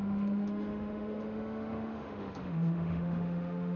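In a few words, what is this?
car engine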